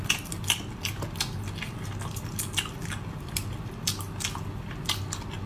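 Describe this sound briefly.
Close-miked eating of marinated shrimp: wet, crackly chewing and biting through thin shrimp shells, with the sticky crackle of shells being pulled apart by hand, over a steady low hum.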